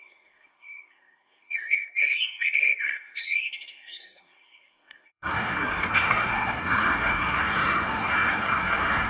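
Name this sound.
birds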